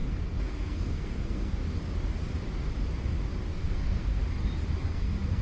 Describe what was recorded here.
flowing grass, city traffic from distance